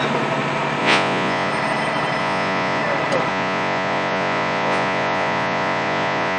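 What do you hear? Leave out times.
Fire apparatus diesel engines running, a steady mechanical drone with constant hum tones that grows louder in two steps.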